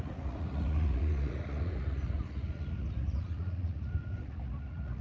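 A large vehicle's engine running with a deep hum that swells about a second in. Short high beeps sound a few times, mostly near the end.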